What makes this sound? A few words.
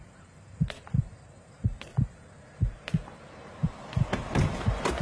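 heartbeat thumps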